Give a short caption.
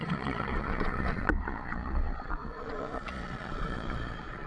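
Underwater sound of a scuba diver breathing through a regulator.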